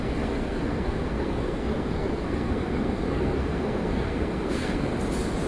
VTartsalon, Taipei - Exhibition layout
Exhibition layout, Construction, Sony PCM D50 + Soundman OKM II
Zhongshan District, Taipei City, Taiwan, 30 July 2013